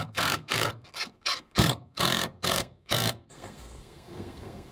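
DeWalt 20V XR cordless drill driving screws through a shutter hinge into wood in a quick run of short trigger bursts, about four a second, which stop a little over three seconds in. A faint steady hiss follows.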